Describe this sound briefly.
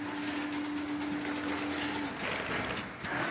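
Chain link fence weaving machine running.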